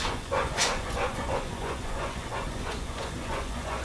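A bulldog breathing noisily, a run of short breaths about two a second.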